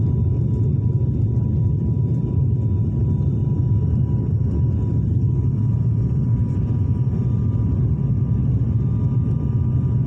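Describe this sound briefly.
Cabin noise of an ATR 72 turboprop airliner on approach: a loud, steady deep rumble of the engines and propellers, with a faint steady whine above it.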